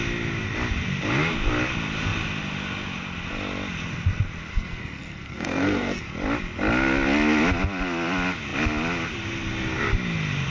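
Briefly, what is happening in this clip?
Motocross dirt bike engine, heard from a helmet-mounted camera, revving up and falling back again and again as the rider works the throttle along the track. There are a few sharp knocks along the way.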